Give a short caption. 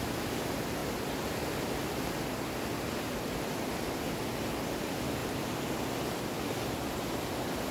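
Loud, steady rushing of a fast mountain river, with no breaks or changes.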